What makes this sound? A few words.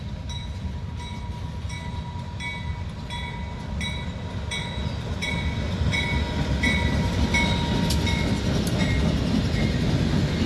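freight train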